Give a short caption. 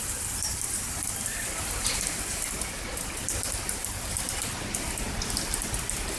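Steady rain falling on garden plants and grass, with many sharp ticks of drops striking and a low rumble underneath.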